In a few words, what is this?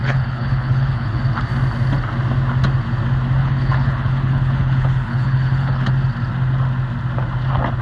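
car engine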